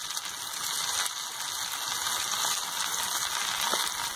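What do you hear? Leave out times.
Masala-coated whole fish sizzling in oil on a hot iron tawa, with fine crackles throughout.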